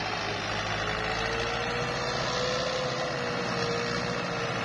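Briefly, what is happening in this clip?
Tractor engine running steadily and growing louder as it comes closer.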